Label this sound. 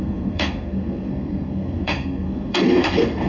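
metronome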